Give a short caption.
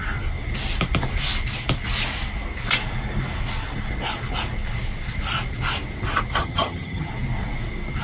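Apple Pencil tip tapping and stroking on an iPad's glass screen: many quick, irregular taps and short scratchy strokes over a steady low hum.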